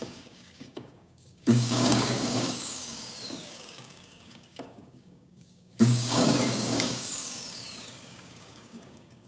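Kreg pocket-hole machine drilling pocket holes in a board. Twice, about one and a half and six seconds in, the motor cuts in suddenly and loudly with a high whine that rises, dips and then falls away as the bit bores in and spins down over a few seconds. Light knocks come between the cycles as the board is repositioned.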